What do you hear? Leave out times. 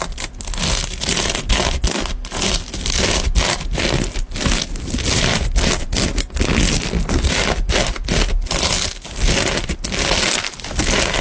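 Hands kneading and pressing clear slime packed with small ribbed beads: a dense, continuous crackle of the beads clicking and crunching together.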